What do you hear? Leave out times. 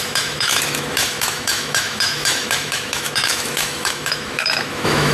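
A steady machine hum.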